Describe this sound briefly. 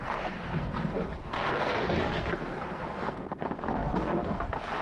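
Skis scraping and carving on snow during a run, rising in four louder swells of scrape as the skier turns, over wind buffeting the microphone.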